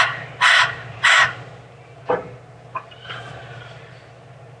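A woman panting out three short, breathy "h" sounds about half a second apart: the /h/ letter sound, voiced as if out of breath from running. These are followed by two faint taps and a soft, brief scratching.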